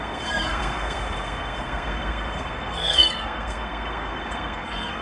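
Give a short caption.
Newborn kitten mewing.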